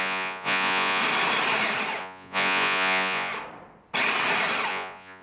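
Cuisinart food processor pulsed four times while chopping pecans fine. Each pulse starts suddenly and dies away as the motor coasts down.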